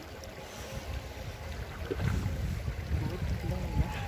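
Shallow stream water flowing over rocks, with wind rumbling on the microphone, louder from about halfway through.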